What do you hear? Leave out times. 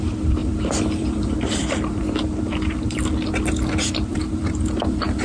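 Close-up chewing of grilled beef, rice and kimchi, with light clicks of chopsticks against a plastic takeout tray.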